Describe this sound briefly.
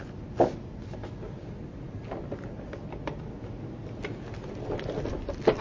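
Hands unpacking a boxed collectible figure: scattered clicks and taps of plastic and packaging being handled, with some crinkling.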